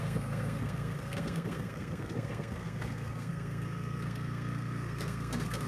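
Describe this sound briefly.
An engine running steadily while it pulls a wheeled roping-dummy sled.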